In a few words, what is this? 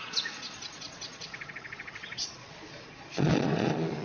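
kitten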